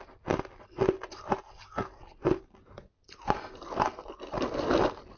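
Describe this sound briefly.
Ice cubes being crunched and chewed close to the microphone.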